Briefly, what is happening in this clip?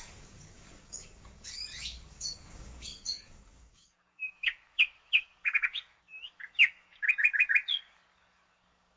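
A small songbird singing in five short phrases of rapid repeated notes, the fourth a fast run of about ten even notes; faint chirping over a low hum comes first.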